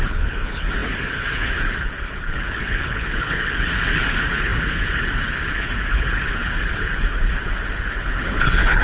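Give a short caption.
Longboard wheels rolling fast on coarse asphalt, a steady roar with wind rushing over the microphone.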